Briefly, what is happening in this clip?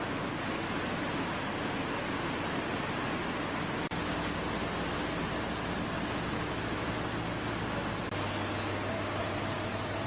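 Steady hiss and hum of an Abukuma Railway 8100 series electric train standing at the platform with its onboard equipment running.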